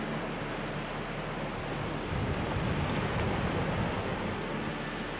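Small surf breaking and washing up a sandy beach: a steady rushing that swells a little louder about halfway through.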